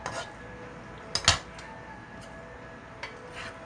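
Metal tongs and a ladle knocking and scraping against a frying pan as noodles are lifted out. There are a few separate clinks, the loudest pair about one and a half seconds in.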